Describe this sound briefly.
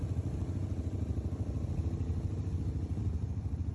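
ATV engines running as quad bikes drive past close by, a steady low engine note with a fast flutter.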